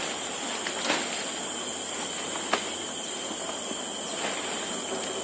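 Forest insects droning steadily on two high pitches, with two faint clicks about a half and two and a half seconds in.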